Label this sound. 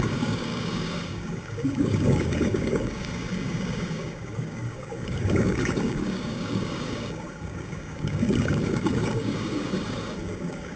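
scuba bubbles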